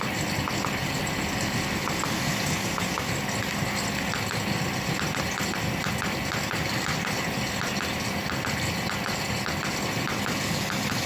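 Irregular sharp clicks, about two to four a second, from a Jebao RW-20 wavemaker controller's buttons being pressed, over a low steady hum.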